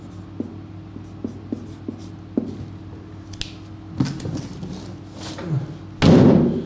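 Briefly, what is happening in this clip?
Felt-tip permanent marker writing on a cardboard box: a run of short scratchy strokes.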